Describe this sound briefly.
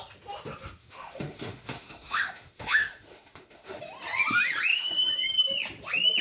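Children shouting and squealing in excited play.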